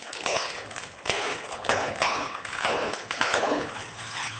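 Stiff clear plastic blister pack being pulled and flexed off its cardboard backing card, crackling and crinkling with several sharp clicks.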